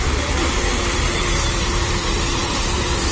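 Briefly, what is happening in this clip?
Fountain jets spraying and splashing into a stone basin: a steady rushing hiss.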